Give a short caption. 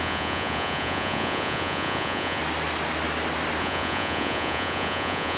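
Altar bells rung continuously while the host is elevated at the consecration.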